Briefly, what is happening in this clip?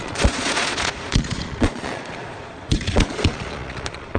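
Aerial fireworks bursting overhead in a rapid, dense string of sharp bangs.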